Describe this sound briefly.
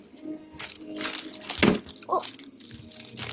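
Clear plastic wrap crinkling and crackling in irregular bursts as hands peel it off a plastic toy ball.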